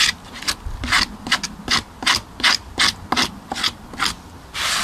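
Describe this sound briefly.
Steel blade scraping and cutting into a rotten pine log in short runs of quick strokes.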